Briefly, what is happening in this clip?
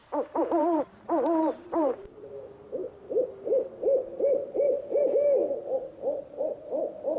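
Owls hooting and calling in a succession of different calls.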